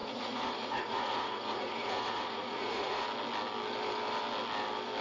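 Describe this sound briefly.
Harbor Freight drill press spinning a router bit, its motor running steadily while the bit cuts and smooths the edge of a hand-held wooden spoon blank.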